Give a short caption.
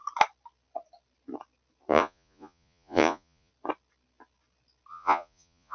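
Close-miked eating sounds.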